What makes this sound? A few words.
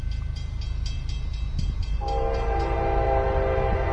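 train horn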